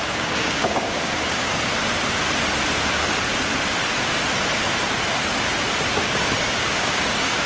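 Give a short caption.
Turbulent, foaming river water rushing and churning in whitewater: a loud, steady rush of water.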